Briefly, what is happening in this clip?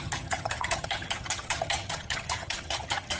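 Balloon whisk with silicone-coated wires beating egg whites to a froth in a glass bowl by hand: a fast, even run of light taps and wet swishes as the wires strike the glass, stopping briefly a few times.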